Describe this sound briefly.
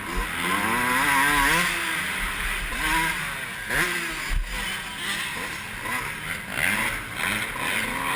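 Dirt bike engine heard from the rider's helmet, revving up and dropping back again and again as it accelerates and shifts through corners and jumps, over a constant rushing noise.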